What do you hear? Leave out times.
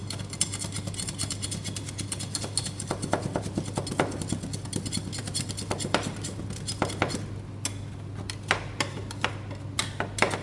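Metal spatulas chopping ice cream mix on a stainless-steel cold plate for rolled ice cream: rapid metal-on-metal tapping and scraping.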